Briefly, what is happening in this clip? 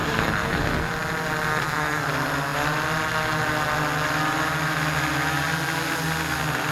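Electric motors and propellers of an S650 hexcopter running in flight, heard from on board: a dense, steady buzzing hum of several close pitches.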